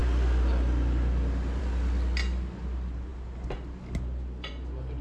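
Steady low rumble, loudest in the first half, with a handful of sharp tableware clinks from about two seconds in.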